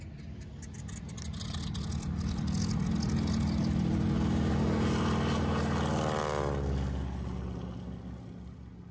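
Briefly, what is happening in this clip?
North American T-6 Texan's radial engine and propeller in a low, fast flyby.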